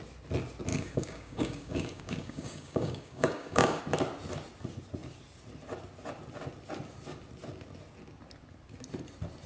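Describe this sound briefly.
Robertson screwdriver turning the mounting screws of a duplex receptacle into a metal electrical box.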